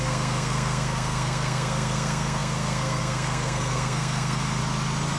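Band sawmill's engine running steadily, its note shifting slightly near the end.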